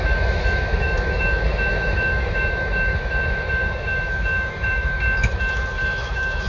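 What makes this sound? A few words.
crossing bell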